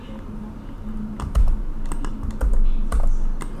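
Typing on a computer keyboard: an irregular run of short key clicks, starting about a second in.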